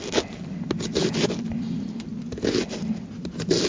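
A knife slicing through a raw onion held in the hand, pressing down onto a tortilla. It makes a run of short, crisp, crunchy cuts at uneven intervals.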